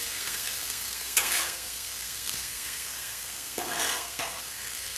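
Diced Spam sizzling in oil on a Blackstone flat-top steel griddle, with a metal spatula scraping across the griddle to stir it, once about one and a half seconds in and again near four seconds.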